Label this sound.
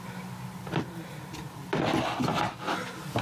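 handling noise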